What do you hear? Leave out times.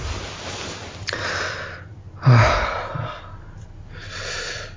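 A man breathing out heavily and sighing, about five separate breaths.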